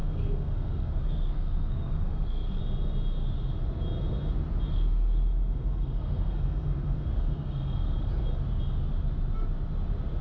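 Steady low rumble of vehicle engines and road noise in slow, dense city traffic, with a few faint, short high-pitched tones now and then.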